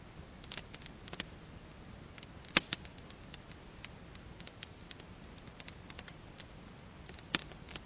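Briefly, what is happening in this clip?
Wood campfire crackling, with irregular sharp pops over a faint steady hiss.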